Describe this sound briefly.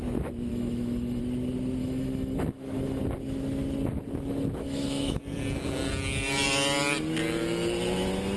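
Yamaha DT 200R's single-cylinder two-stroke engine running at speed on a track, climbing in pitch through the revs and dropping sharply at each gear change or roll-off, several times over.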